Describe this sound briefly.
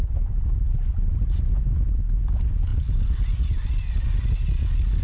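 Strong wind buffeting the microphone: a loud, steady low rumble.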